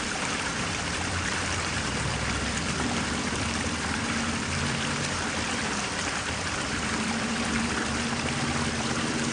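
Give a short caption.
Steady running-water sound like a trickling stream.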